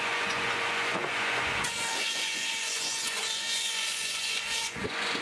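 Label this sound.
circular saw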